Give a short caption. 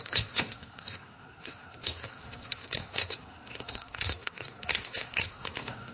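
Plastic parts of a Hot Wheels Power Lift Garage playset (crane, lift, ramps) and a die-cast toy car clicking, clattering and rattling as they are handled, in several bursts of small clicks with quieter gaps between.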